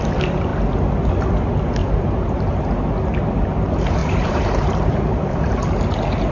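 Pool water sloshing and lapping around a person walking sideways through chest-deep water, with scattered small splashes.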